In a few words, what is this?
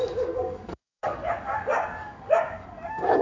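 dog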